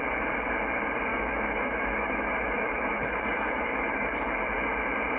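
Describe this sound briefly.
Yaesu FTdx10 transceiver's speaker giving a steady hiss of shortwave band noise in upper sideband as the dial is tuned up from 15.016 MHz, with no clear signal coming through.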